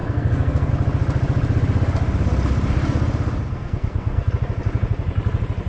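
Royal Enfield motorcycle engine running at a steady pace, beating in rapid, even low pulses, a little quieter after a few seconds.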